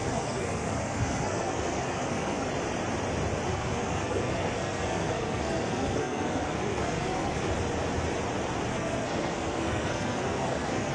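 UV flatbed printer running while printing: a steady, even whooshing noise with no distinct clicks or rhythm.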